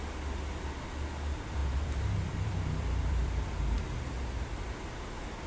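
Low, uneven rumble with a faint hiss, swelling a little in the middle, and two faint ticks.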